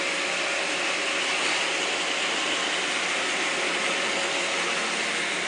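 iRobot Roomba 650 robot vacuum running: a steady whir from its vacuum motor and brushes, with a faint steady hum underneath.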